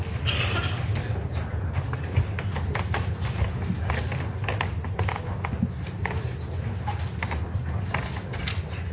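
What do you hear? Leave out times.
Indoor bowls hall ambience.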